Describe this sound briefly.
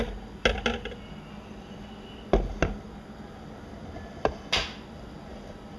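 A series of irregular knocks and taps, like things being handled in a kitchen.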